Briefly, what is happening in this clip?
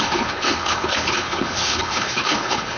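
Chisel held bevel-up and pushed by hand through wood, paring waste from the cheek of a lap joint down toward its baseline.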